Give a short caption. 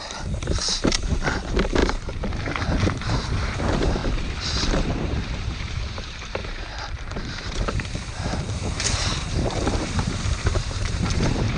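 Wind buffeting the camera microphone while a mountain bike descends a dirt and gravel trail at speed, with tyres rumbling over the ground and frequent short clatters and knocks as the bike goes over rocks and bumps.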